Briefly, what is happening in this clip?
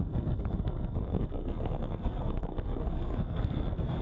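Steady wind rush buffeting the microphone of a bike-mounted action camera on a road bicycle at about 60 km/h, mixed with tyre noise on the road, and a faint steady high whine.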